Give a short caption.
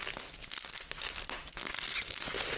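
Soft blocks of gym chalk crushed and crumbled in bare hands: a continuous crackly crunching with many sharp snaps as the chalk breaks apart into powder.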